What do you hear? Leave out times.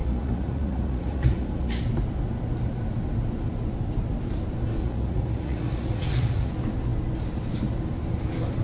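Kitchen cabinet being handled: a brief high squeak.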